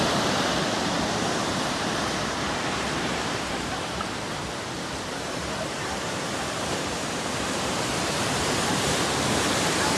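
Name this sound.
ocean waves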